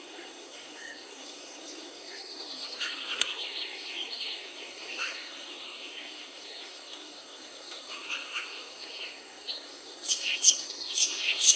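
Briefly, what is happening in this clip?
Several birds singing and chirping over a steady hiss.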